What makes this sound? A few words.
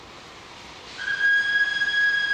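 steam whistle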